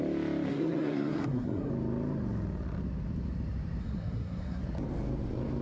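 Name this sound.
motorcycle engine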